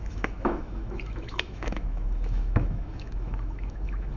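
Chopsticks stirring a thin sauce in a glass bowl, ticking against the glass now and then, with soft wet mixing sounds.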